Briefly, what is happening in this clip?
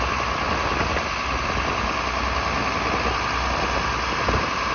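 John Deere 4010 tractor's six-cylinder engine running steadily while the front loader is worked and the tractor drives forward.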